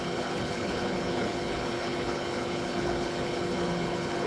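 Steady hiss with a low electrical hum, and no other clear sound.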